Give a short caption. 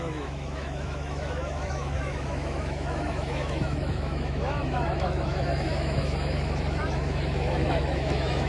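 Large crowd of many voices talking at once, rising gradually louder, over a steady low hum.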